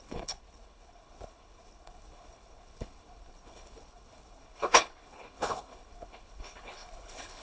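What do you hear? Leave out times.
Gritty potting mix of perlite and turface being scraped and pressed into a pot by hand around jade plants.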